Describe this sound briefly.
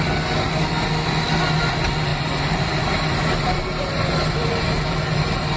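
Bombardier BM 50 engine running steadily under load, driving its front snowblower as it throws snow, heard from inside the cab.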